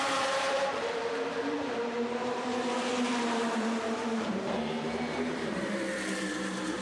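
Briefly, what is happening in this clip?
GT race cars passing at speed one after another. Their engines are at high revs, and the note swells and shifts in pitch as each car goes by.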